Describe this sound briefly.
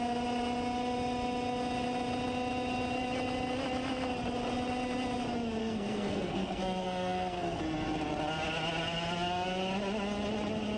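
Racing kart engine running flat out.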